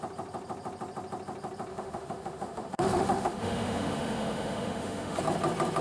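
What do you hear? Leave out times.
Half rhombic drive Stirling engine quietly running, an even rhythmic beat of its pistons and crank drive.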